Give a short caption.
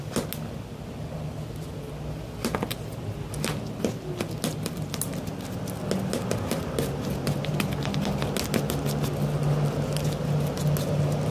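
Metal palette knife working thick acrylic paint on a hard glossy surface.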